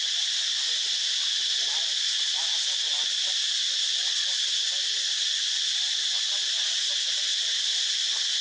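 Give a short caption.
Steady high-pitched insect chorus: an even, unbroken hiss with one strong ringing band.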